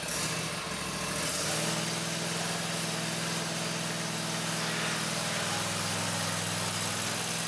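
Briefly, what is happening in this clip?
Swapped-in 22 hp V-twin engine of a riding lawn mower, running on its original muffler.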